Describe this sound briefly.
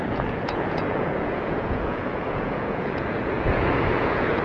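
Steady rushing noise of a mountain headwater stream's flowing water.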